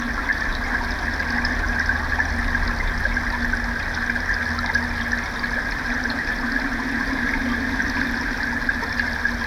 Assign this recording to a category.
Soundscapes > Nature